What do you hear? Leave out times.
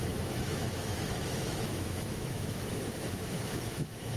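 Narrow-gauge steam train hauled by the 1914 tank locomotive 99 6101, heard from on board as it runs. The wheels and carriages make a steady, loud running noise.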